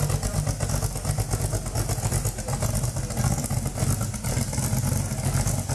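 Ford GT40's V8 engine idling steadily, a fast, even pulse.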